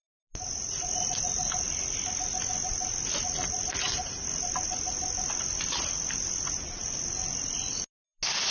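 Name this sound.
insects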